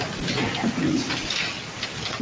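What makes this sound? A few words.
rustling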